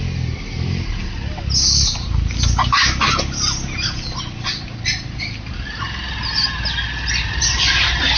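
Sharp, high squawking animal calls: a cluster of short ones about one and a half to two and a half seconds in, and a longer run of high calls near the end.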